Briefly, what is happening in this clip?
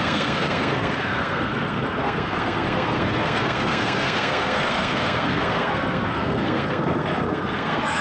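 Wind rushing over the onboard camera of a Bixler 3 RC foam plane in flight, with the whine of its electric brushless motor and propeller held at a throttled-back setting, the pitch drifting slowly up and down.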